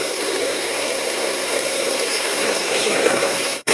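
Electric hand mixer running steadily, its beaters whirring through a cake batter of creamed butter, sugar and eggs. The sound cuts out briefly near the end.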